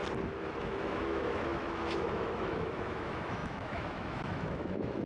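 Car engines in nearby city traffic, heard from a moving bicycle, with wind on the helmet-camera microphone. A few sharp knocks come about four and a half seconds in.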